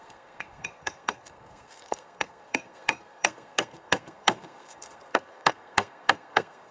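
Poll of an axe head tapping a wooden peg into a drilled hole, pinning a crosspiece to a bark-covered chair leg: a run of sharp wooden knocks, about three a second. The first few knocks have a faint ring, the knocks get louder in the second half, and there is a short pause a little before the end.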